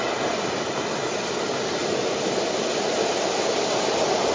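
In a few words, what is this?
ocean waves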